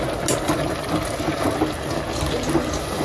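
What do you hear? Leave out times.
Washing machine running: a steady hum with scattered sharp clicks and knocks.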